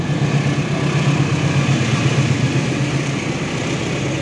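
Diesel locomotive passing close by, its engine running with a steady low drone, followed by the passenger carriages rolling past with a broad rushing rail noise.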